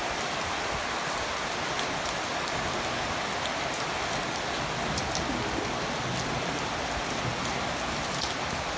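Heavy rain falling steadily: an even hiss, with a few faint ticks here and there.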